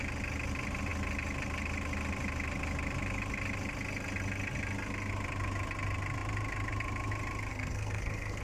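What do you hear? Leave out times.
Toyota 2L four-cylinder diesel engine idling steadily, freshly top-overhauled and holding a normal running temperature with no overheating.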